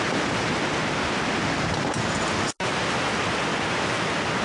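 Strong thunderstorm gust-front wind blowing steadily, an even rushing noise, with a brief louder gust about two seconds in. The sound cuts out for an instant just before three seconds.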